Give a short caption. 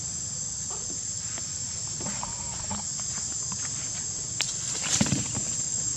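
Steady high-pitched insect drone.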